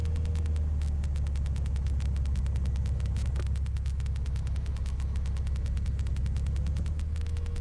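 Single-engine Cessna's piston engine and propeller running at low taxi power, a steady drone heard inside the cabin.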